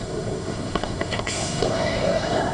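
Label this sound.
rooster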